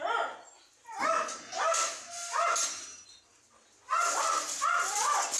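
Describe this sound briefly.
Several dogs barking in short repeated barks.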